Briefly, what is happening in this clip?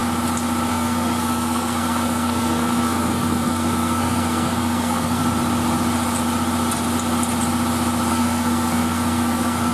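D51 498 steam locomotive standing at rest with its machinery running: a steady hum made of several held tones over a hiss of steam.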